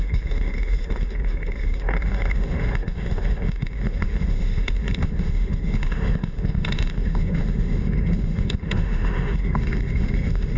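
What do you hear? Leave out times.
Steady low rumble of wind and motion on the microphone of a camera riding on a mountain bike, with the rattle of the bike over a gravel dirt track giving many small clicks and knocks.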